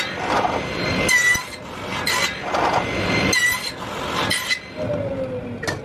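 Table saw cutting a series of narrow box-joint slots through wood with a box joint jig: about five loud passes of the blade through the wood, roughly a second apart, over the steady whine of the running saw. Near the end the saw's pitch slides down as it winds down.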